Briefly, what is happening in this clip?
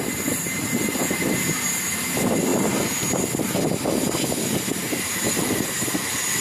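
A Virgin Trains class 221 Super Voyager diesel unit running past on the rails, its underfloor diesel engines and its wheels sounding together.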